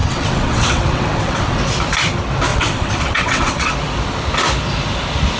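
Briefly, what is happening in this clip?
Scattered light plastic clicks and knocks as LEGO robots and pieces are handled, picked up and set down on a toy arena floor.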